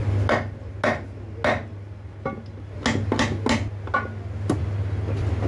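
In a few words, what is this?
gearbox parts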